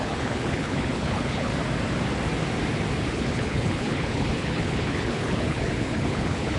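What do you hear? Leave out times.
Large waterfall pouring over a wide rock ledge: a steady, even rush of falling water that does not change.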